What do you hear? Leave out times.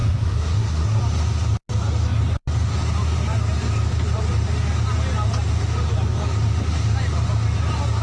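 A motorboat's engine running steadily with a low drone, heard from on board the moving boat.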